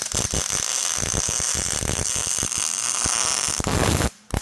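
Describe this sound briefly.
MIG welder arc crackling while welding a nut onto a broken exhaust manifold bolt to fill it with weld.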